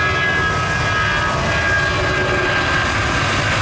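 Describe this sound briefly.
Jet airliner engines passing close by.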